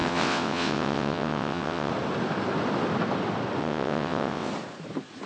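Steady rush of wind and road noise from a vehicle driving a dirt road, picked up by a camera mounted on its hood. It fades out about five seconds in, followed by a brief louder noise.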